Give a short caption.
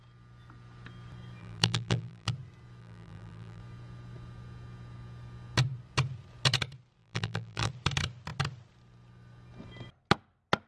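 An AC transformer arc welder humming under load, with several clusters of sharp crackling snaps as its live output arcs across knob-and-tube wire being shorted with the electrode holder and cut with bolt cutters.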